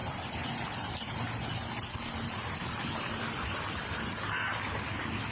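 Lawn sprinkler spraying water over grass: a steady hiss that grows a little louder about one and a half seconds in, over a constant high-pitched drone.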